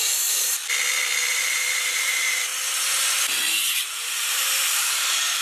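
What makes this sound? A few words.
power tool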